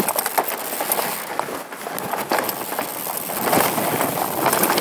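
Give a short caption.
Downhill mountain bike riding fast over rocky dirt singletrack, heard from a helmet-mounted camera: a steady rush of tyres on dirt and gravel with frequent sharp knocks and rattles as the bike hits rocks.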